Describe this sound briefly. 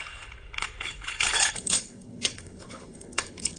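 Metallic clatter and clinks as an angle grinder.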